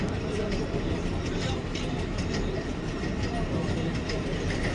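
New York City subway 7 train running along the track: a steady heavy rumble with a thin, steady high whine and irregular clicks from the wheels on the rails.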